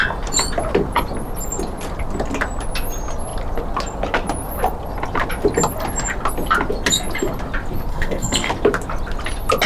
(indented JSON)
{
  "title": "Sand, Umeå. Moored - Sand, Umeå. Moored boats#2",
  "date": "2011-05-05 11:26:00",
  "description": "Small boats gently rocking, tied up on a small marina. The small boats are used to get to the nearby island across the river where some local people from Umeå have weekend cottages.",
  "latitude": "63.77",
  "longitude": "20.31",
  "altitude": "12",
  "timezone": "Europe/Stockholm"
}